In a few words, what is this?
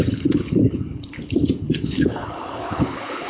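water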